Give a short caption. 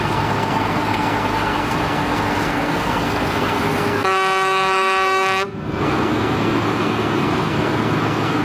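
Tractor engines running in a slow convoy, with horns honking.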